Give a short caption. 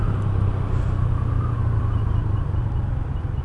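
Yamaha 125 motorcycle engine running steadily while riding, under wind noise.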